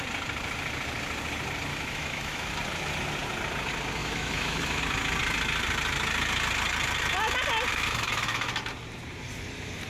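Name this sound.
tractor engine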